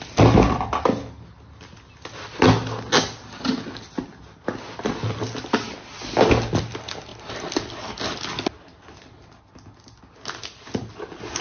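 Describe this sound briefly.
Toy packaging being handled and opened: plastic and paper crinkling and tearing, with irregular taps and knocks.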